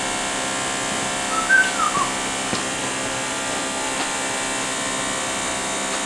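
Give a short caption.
Steady electrical hum of test-bench control-room equipment, with a few light clicks as buttons on the control console are pressed.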